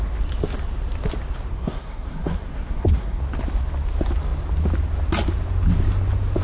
cologne, spichernstrasse, verkehr, morgens
stereofeldaufnahmen im september 07- morgens
project: klang raum garten/ sound in public spaces - in & outdoor nearfield recordings